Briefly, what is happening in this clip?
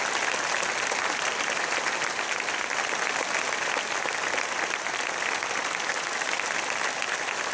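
Large concert audience applauding.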